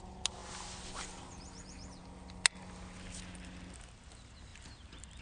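Electric bow-mounted trolling motor humming steadily on a bass boat, cutting off about four seconds in. A single sharp click comes near the middle.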